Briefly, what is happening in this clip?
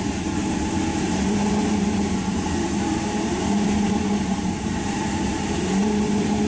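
V8 Supercar engine running loud and steady.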